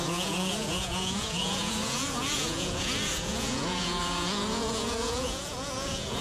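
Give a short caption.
Several radio-controlled short course trucks racing, their motors whining in overlapping pitches that rise and fall as they accelerate and slow.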